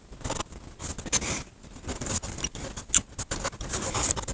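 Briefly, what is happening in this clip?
Mechanical pencil writing on a paper legal pad: quick, faint scratching strokes.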